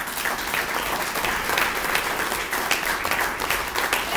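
Audience applauding, a steady dense clapping that starts right as an award is announced.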